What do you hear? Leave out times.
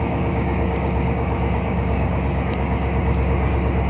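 Jet boat engine running steadily at a low, even pitch.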